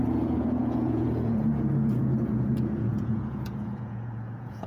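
A motor vehicle's engine running with a steady low hum that fades gradually over the last couple of seconds. A few light clicks come from a hand working the car's fuel filler door.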